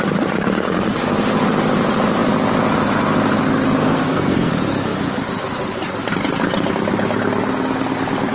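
Motor cruiser's engine running steadily at low speed as the boat passes under a low bridge. Its level dips briefly a little past halfway, then picks up again.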